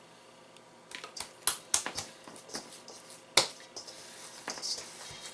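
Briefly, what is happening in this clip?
Handling of bread dough in a stainless steel mixing bowl while a little oil is poured on from a small metal cup and spread by hand.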